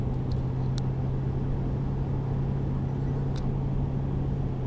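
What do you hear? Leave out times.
Car cabin noise while driving at highway speed.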